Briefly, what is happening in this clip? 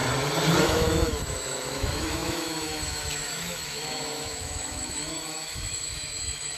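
F450 quadcopter's four brushless motors and propellers buzzing in flight, the pitch wavering up and down as the motors speed up and slow down.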